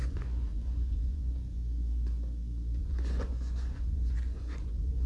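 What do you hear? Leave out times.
A cardboard sunglasses box being handled and turned over in the hands.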